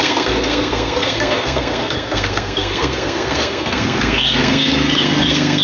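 Ducklings peeping, a quick run of short, high, rising chirps beginning past the middle, over a steady background beat.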